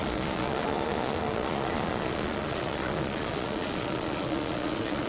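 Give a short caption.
Station machinery of a 1979 Montaz Mautino six-seat detachable gondola running: the tyre conveyor wheels, rails and bullwheel carry cabins through the station with a loud, steady mechanical running noise and a humming tone.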